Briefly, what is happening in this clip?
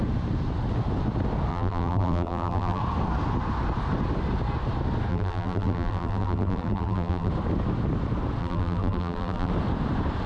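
Steady, loud wind buffeting the microphone of a camera on a road bike moving at about 40 km/h.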